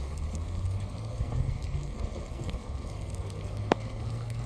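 Hail and rain falling on a road and parked cars: scattered sharp ticks of hailstones striking, one louder about four seconds in, over a low steady rumble.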